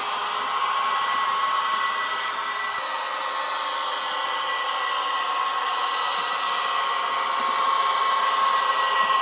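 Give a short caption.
Model railway trains running on the layout: a steady whirring hum from small motors and wheels on the track, with a steady high whine.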